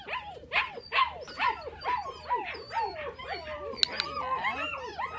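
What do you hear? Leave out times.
Eight-week-old puppies whining and yipping in a near-continuous stream of short, high calls that bend up and down in pitch, often overlapping.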